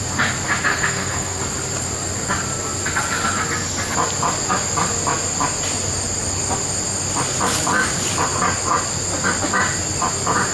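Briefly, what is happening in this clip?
Steady high-pitched drone of insects.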